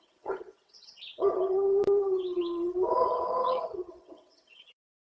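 A lone gray wolf howling, agitated and unanswered by the rest of the pack: the end of one howl, a brief call about half a second in, then a long steady howl that steps up in pitch partway through and fades out about four and a half seconds in.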